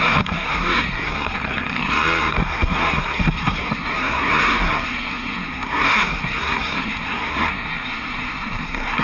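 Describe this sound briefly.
Dirt bike engine ridden hard, its revs rising and falling over and over as the throttle is opened and closed, with short drops in loudness where the rider eases off.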